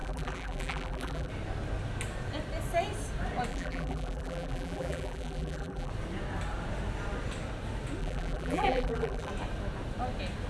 Santa Cruz de Tenerife, Calle de José Manuel Guimerá - Municipal Market Our Lady of Africa La Recova
(binaural rec) walking around and recording at the municipal market in Santa Cruz de Tenerife.
Santa Cruz de Tenerife, Spain, 9 September 2016, ~14:00